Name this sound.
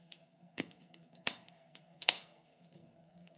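fireplace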